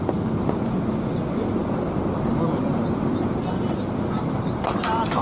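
A cricket bat strikes the ball once with a single sharp crack near the end, and players shout straight after it. Faint voices carry on across the ground throughout.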